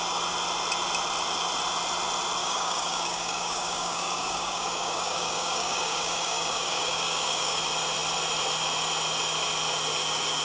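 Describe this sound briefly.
Electric drill driving a high-speed-steel split-point twist bit into thick stainless steel plate, its motor whine over a steady cutting sound.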